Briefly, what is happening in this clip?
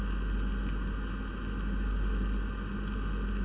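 Steady microphone hiss over a low mains hum.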